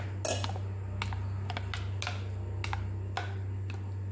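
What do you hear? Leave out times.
About a dozen irregular light clicks and knocks of a utensil and mixing bowl against each other and the rim of a round metal pan as thick banana cake batter is scraped out.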